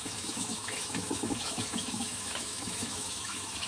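Kitchen tap running into a stainless steel sink, water splashing through a plastic colander as a hand stirs boiled honey mushrooms in it to rinse them.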